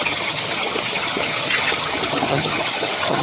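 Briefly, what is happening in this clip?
Shallow stream trickling steadily over stones, with scattered clinks and scrapes of metal pots and a tray being scrubbed by hand.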